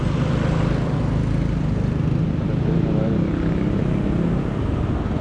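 Steady engine hum and road rumble of a moving vehicle, running evenly throughout.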